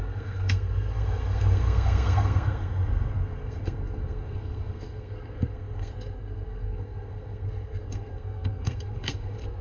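Soft scraping and rustling as the wireless charging coil sheet is pried and lifted off a Samsung Galaxy S24 Ultra's frame with a metal pick and plastic pry tool, strongest in the first few seconds, with a few light sharp clicks of the tool.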